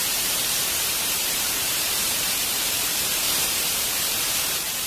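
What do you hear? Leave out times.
Steady, even static-like hiss, heaviest in the high range.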